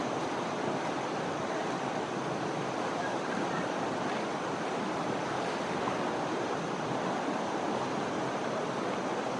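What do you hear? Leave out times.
Steady rush of flowing river water, with elephants splashing in it now and then.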